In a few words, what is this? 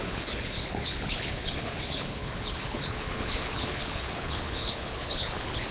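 bird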